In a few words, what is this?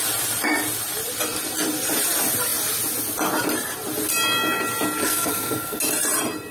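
sizzling water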